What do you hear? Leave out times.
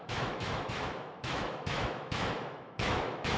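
Iron City Rifle Works PCC9 Berserker 9, a 9mm pistol-caliber carbine, firing about a dozen rapid shots in quick pairs and threes. Each crack echoes off the concrete walls of an indoor range.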